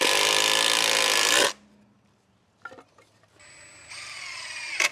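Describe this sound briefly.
Cordless power driver driving screws into wooden batter boards in several short runs.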